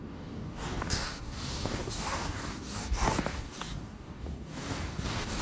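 Wind buffeting the microphone, with a run of rustling and scraping from clothing and tackle being handled, starting about half a second in.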